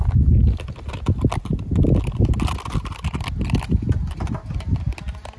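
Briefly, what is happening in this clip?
A hand sloshing and squelching through soapy water and thick foam in a plastic tub, with irregular splashes and small knocks as it gropes for and lifts out a toy car.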